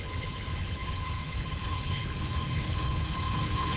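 Jet airliner's engines running on the runway: a low rumble with a steady high whine, growing slowly louder as the aircraft comes nearer.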